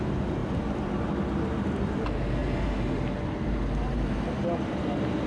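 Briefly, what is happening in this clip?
A Rolls-Royce sedan moving slowly and pulling up, heard as a steady low rumble of engine and tyres under traffic noise.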